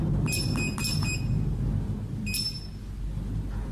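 Touchscreen control panel of a plasma skincare machine beeping at button presses while the energy level is set: a quick run of about four short high beeps with light taps about half a second in, then a single beep about two and a half seconds in.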